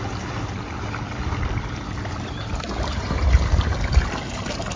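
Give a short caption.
Canal water splashing and trickling as dolphins move and surface just below.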